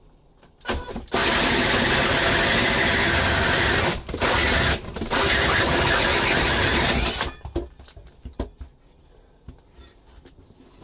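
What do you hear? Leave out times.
Cordless drill driving a hole saw through plywood backing behind plasterboard. A few light knocks as the saw is set against the board.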